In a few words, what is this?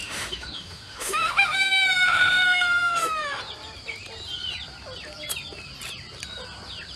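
chicken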